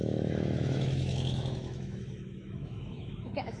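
A road vehicle's engine running close by, a steady low hum that is loud for about two seconds and then falls away.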